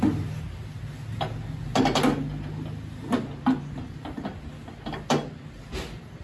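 Glass microwave turntable plate and roller ring being set into the oven cavity: a few scattered light clicks and knocks, the loudest about one and a half seconds in, over a low steady hum.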